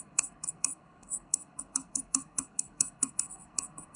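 A pen stylus writing on an interactive touchscreen board: a faint, irregular run of short taps and scratches, several a second, as a word is written out stroke by stroke.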